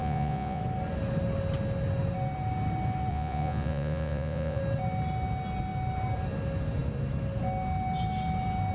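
Ambulance siren sounding a two-tone hi-lo pattern, each note held about a second and a quarter, over the steady low rumble of road vehicle engines.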